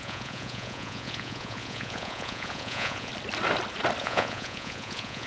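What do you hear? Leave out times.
Water splashing and fizzing as a dense shoal of baby magur (walking catfish) churns the pond surface for scattered feed.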